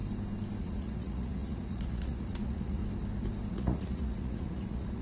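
Steady low hum of room background noise, with a few faint, sharp clicks around two seconds in and again about four seconds in.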